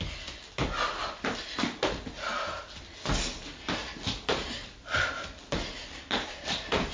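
A run of irregular thuds as feet and hands land on an inflatable balance trainer dome and an exercise mat during burpees, with heavy panting breaths between them.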